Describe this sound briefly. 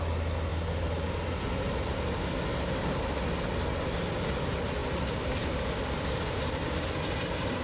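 Kubota rice combine harvester running under load as it cuts and threshes rice: a steady, loud, low engine drone without a break.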